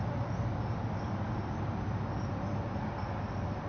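Insects chirping: a continuous high-pitched trill with faint short chirps repeating over it, above a low steady rumble of background noise.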